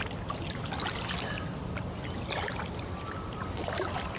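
Kayak paddle strokes: the blades dip and splash in calm creek water, with water trickling and dripping off the paddle, over a steady low hum of distant traffic.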